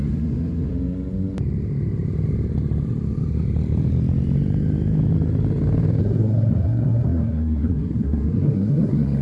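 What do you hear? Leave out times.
A stream of motorcycles, BMW GS adventure bikes among them, riding past one after another and accelerating away. The engines are loud, and their pitch rises several times as bikes pull off.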